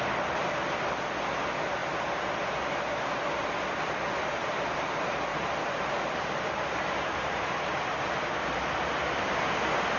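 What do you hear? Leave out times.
Steady rushing cockpit noise of an Airbus A321 flight deck in flight, the air streaming past the nose and windscreens, with a faint steady tone underneath.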